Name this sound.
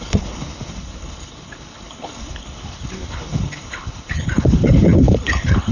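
bird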